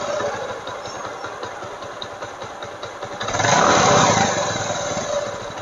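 Bajaj Avenger 220's single-cylinder DTS-i engine running at idle, with one short blip of the throttle about four seconds in. It has just been rebuilt with its scissor gear and balancer set right, and the mechanic judges its sound much better.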